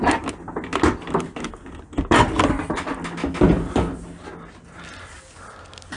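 Stainless-steel front panel of a Bosch dishwasher door being pulled outwards off the door: a series of knocks and clicks, the two loudest a little over a second and about two seconds in, then quieter handling.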